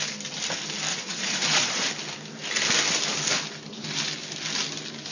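Irregular rustling and crinkling, loudest about halfway through and fading near the end, over a low steady hum.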